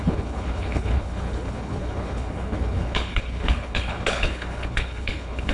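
Chalk tapping and scratching on a chalkboard as words are written, with a quick irregular run of sharp taps in the second half over a low steady hum.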